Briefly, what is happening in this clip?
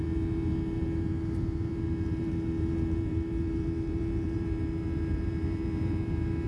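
Boeing 737-700 cabin during the climb after takeoff: the CFM56-7B turbofan engines at climb power give a steady drone. A strong steady hum sits over a low rumbling noise, unchanging throughout.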